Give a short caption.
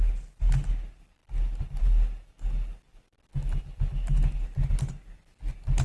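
Typing on a computer keyboard: runs of quick key clicks with a dull thud under them, broken by short pauses.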